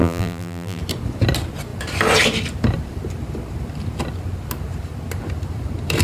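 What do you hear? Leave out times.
Small magnetic balls clicking and rattling as they are handled and snapped together, in scattered short clicks and brief clusters.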